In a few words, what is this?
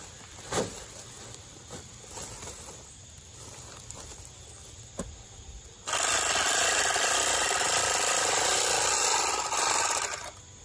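bag sewing machine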